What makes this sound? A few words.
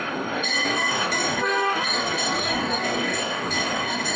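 cable car bell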